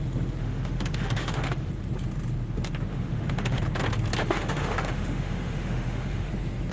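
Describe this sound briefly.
Car cabin noise while driving in rain: a steady low road and engine rumble, with rain pattering on the roof and windscreen.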